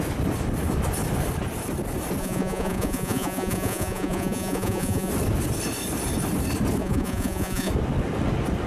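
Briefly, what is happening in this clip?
South Australian Railways 620 class 4-6-2 steam locomotive 621 working hard up a 1 in 45 grade, its chimney exhaust mixed with the carriage wheels running over the rails. It is heard from an open carriage window as a loud, steady rush of noise.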